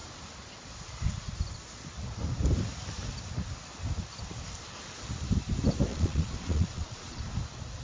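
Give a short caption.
Soft low thumps and rustles of footsteps through lawn grass, coming in irregular clusters.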